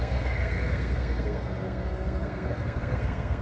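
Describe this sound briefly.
Vehicles in a convoy driving past at close range.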